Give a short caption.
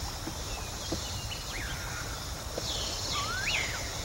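Wild ambience.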